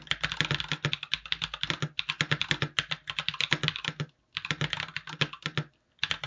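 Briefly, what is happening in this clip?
Continuous fast typing on a GMMK Pro mechanical keyboard with PBT keycaps, its switches still unlubed. A dense run of key clacks with a few short pauses.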